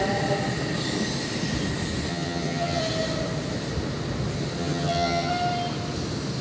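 Odakyu electric commuter train pulling into the platform and slowing to a stop, a steady rolling rumble with a couple of brief squealing tones, the second about five seconds in, as it brakes.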